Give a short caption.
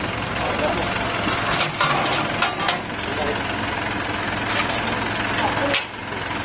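A truck engine idling steadily, a constant low hum, under people's voices, with a few sharp knocks.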